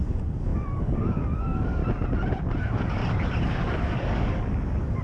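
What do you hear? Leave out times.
Wind buffeting the microphone in a steady low rumble.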